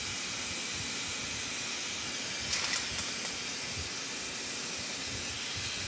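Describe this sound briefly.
Glassworking bench torch burning with a steady hiss.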